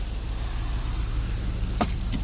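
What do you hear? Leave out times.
Range Rover P38's engine idling steadily, heard from outside the car.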